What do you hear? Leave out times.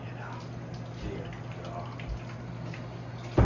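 A steady low hum throughout.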